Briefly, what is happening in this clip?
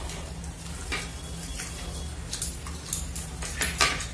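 Eating by hand from plates: scattered small clicks and taps as fingers mix and pick at rice and fish against the plates, over a steady low hum.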